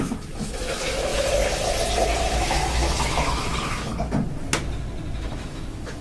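Water running into a container, its pitch slowly rising as it fills, for about four seconds, followed by a single sharp click.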